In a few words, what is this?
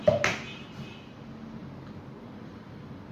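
steam iron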